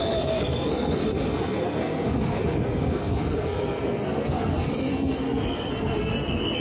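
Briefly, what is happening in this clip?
Electric-locomotive-hauled passenger train running into a station.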